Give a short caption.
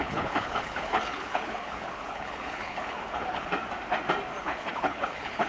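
A passenger train's coach wheels rolling slowly over rail joints and pointwork, with irregular sharp clicks over a steady rumble that fades a little as the train draws away.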